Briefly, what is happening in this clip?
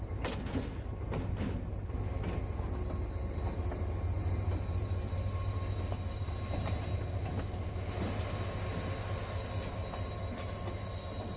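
GE RGE-24 diesel-electric locomotive passing at close range over a diamond crossing, its engine giving a steady low drone.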